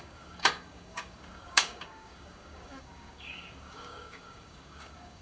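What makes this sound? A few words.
steamer pot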